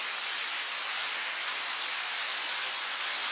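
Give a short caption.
Waterfall water rushing steadily down a rocky cascade.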